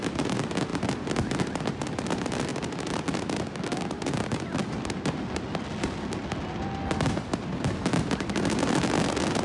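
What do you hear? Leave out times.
Fireworks going off in a dense, near-continuous barrage of bangs and crackling.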